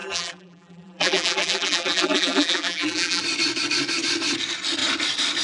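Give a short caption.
A hand scraper scraping caked road dirt off the steel inner wing and wheel arch of a Volkswagen T4 van. It is worked in quick short strokes.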